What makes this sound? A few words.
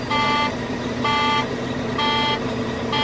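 truck warning beeper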